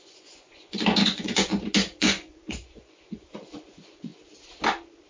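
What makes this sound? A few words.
tile setting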